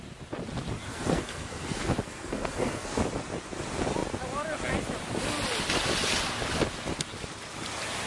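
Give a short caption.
Wind buffeting the microphone in uneven gusts over the steady wash of ocean surf.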